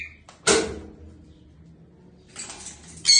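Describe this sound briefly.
Sulphur-crested cockatoo giving short, harsh squawks in clusters.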